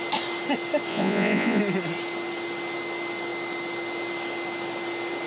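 Vacuum cleaner running steadily with a constant hum, its hose and brush attachment being used on a cat's fur.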